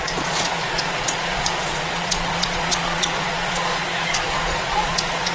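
Close-up eating sounds: about a dozen irregular sharp wet clicks from chewing and from fingers working rice and meat on a steel plate, over a steady low hum.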